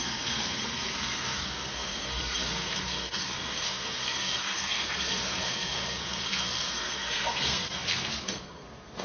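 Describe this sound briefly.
Kitchen tap running into a stainless steel sink while hands are washed under the stream.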